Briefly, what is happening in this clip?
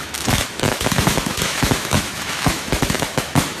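Ground-lit fireworks firing continuously: a dense stream of rapid crackling and popping.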